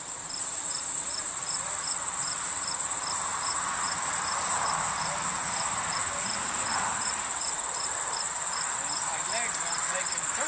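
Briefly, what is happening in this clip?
Crickets chirping.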